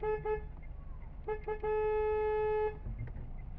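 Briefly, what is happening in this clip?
Car horn honking: four quick toots.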